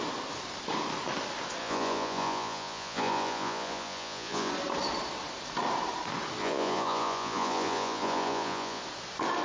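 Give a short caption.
Tennis ball being hit back and forth in an indoor tennis hall.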